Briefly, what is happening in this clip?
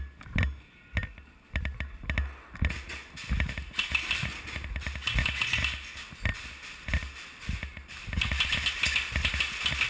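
Airsoft guns firing.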